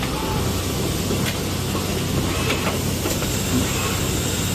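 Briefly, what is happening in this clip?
Automated motor-rotor loading machine running: a steady hiss and hum of factory equipment with scattered sharp clicks and clacks from its pick-and-place mechanism and air-driven cylinders.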